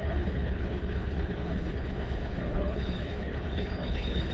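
Stadler Class 755 FLIRT bi-mode train heard from inside while running on diesel, its power-pack engines droning steadily over the rumble of the wheels on the rails. A faint high-pitched squeal comes in near the end.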